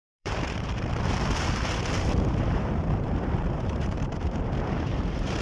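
Wind rushing over the microphone and road noise of a moving vehicle, a steady hiss with low buffeting, starting suddenly about half a second in.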